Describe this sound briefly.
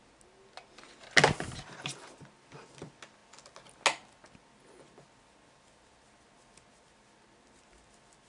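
Plastic computer mice and a coiled mouse cable being handled on a desk.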